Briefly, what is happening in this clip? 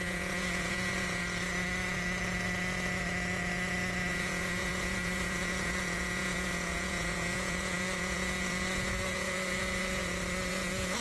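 Kyosho 1/8-scale nitro truggy's small glow engine idling steadily.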